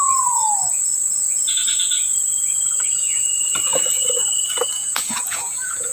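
Steady high-pitched insect drone throughout, with a bird's single falling whistle at the start and a few brief chirps about two seconds in. From about four seconds in come handling noises: clicks, one sharp click just after five seconds, and rustling as the fishing rod and a plastic bucket are moved.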